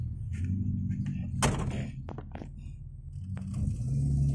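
Suzuki Jimny's engine running at low revs, heard from inside the cab, growing louder about four seconds in. A sharp knock comes about one and a half seconds in, followed by a few quieter knocks.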